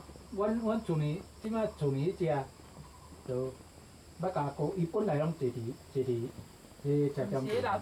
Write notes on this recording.
Taiwan cordial。, Zoon H2n (XY+MZ) (2015/09/08 007), CHEN, SHENG-WEN, 陳聖文